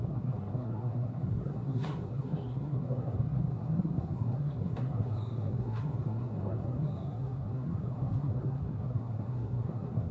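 Diesel-electric locomotive engine running with a steady low drone as the locomotive moves slowly forward, with a few faint clicks and short high chirps over it.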